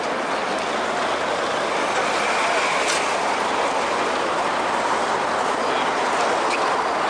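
Steady noise of heavy traffic on a busy city avenue, with a brief click about three seconds in.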